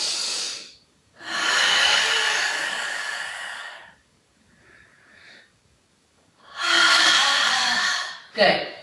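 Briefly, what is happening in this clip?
A woman breathing hard, close to the microphone, paced to a Pilates reverse ab curl. There is a short breath.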